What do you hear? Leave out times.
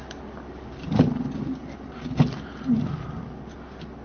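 Small plastic toy ATV being handled and turned on a tabletop: a few sharp plastic clicks and knocks.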